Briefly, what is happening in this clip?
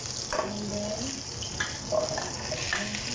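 Garlic and ginger sizzling in hot oil in a nonstick wok, with a spatula stirring and clicking against the pan.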